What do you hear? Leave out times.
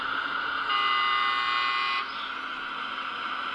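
Radio-controlled Liebherr 946 hydraulic excavator at work, with a steady mechanical whir from its hydraulics.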